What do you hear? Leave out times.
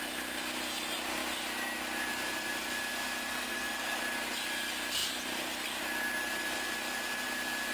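A swing saw with a 700 mm circular blade, driven by a 13 hp petrol engine, running without cutting.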